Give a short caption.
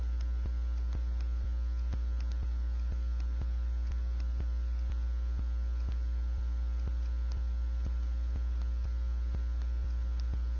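Steady low electrical mains hum with a few faint steady tones above it and faint, scattered clicks; no speech.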